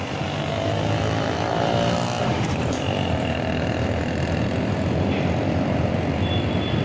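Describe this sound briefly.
Steady roadside traffic noise from passing vehicles.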